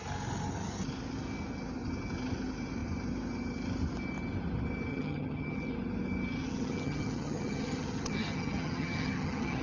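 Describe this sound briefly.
Diesel single-deck buses running at low revs as they turn and manoeuvre, with a steady high reversing beep sounding through most of it.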